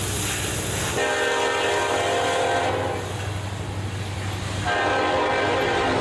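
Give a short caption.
Diesel freight locomotives running as they pass, their air horn sounding several blasts, one of them short, warning at a level crossing. Loaded coal hopper cars follow with wheels clacking on the rails.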